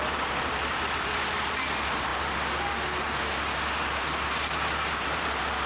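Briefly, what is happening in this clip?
Steady road traffic noise from a busy city street, with voices faintly mixed in.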